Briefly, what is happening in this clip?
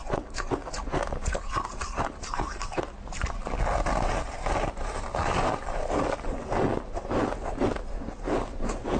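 Crunching and chewing of a block of refrozen shaved ice, bitten off and ground between the teeth in a dense, continuous run of crisp crunches.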